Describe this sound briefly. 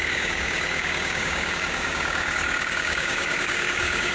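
Band sawmill running steadily: the machine's drive and band blade hum without a break.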